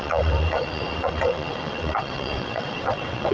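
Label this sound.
tape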